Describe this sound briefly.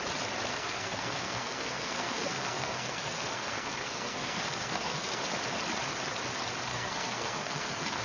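Waterfall: a steady rush of falling water splashing into its plunge pool, even and unbroken throughout.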